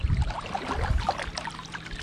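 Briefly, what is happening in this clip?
Canoe paddle strokes: an otter-tail wooden paddle blade dipping, pulling and swirling water beside the hull.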